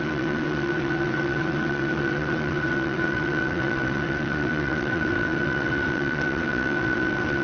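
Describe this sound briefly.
Jet airliner's engines running at taxi power, heard inside the cabin as a steady hum with a high whine that does not rise or fall.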